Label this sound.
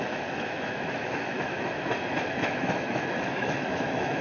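freight train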